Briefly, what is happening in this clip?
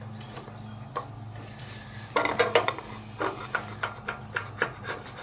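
A hand tool scraping old gasket material off the carburetor mounting flange of a Kohler CV15S engine, cleaning it to a smooth surface for the new gasket.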